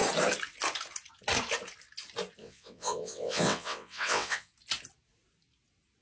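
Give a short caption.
Foley vomit effect.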